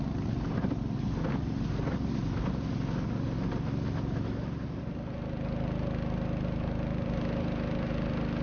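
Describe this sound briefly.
Motorboat engine running steadily under way.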